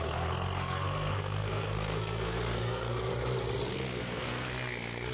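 Diesel tractor engines running hard as they pull through soft ploughed mud, a loud steady low engine drone.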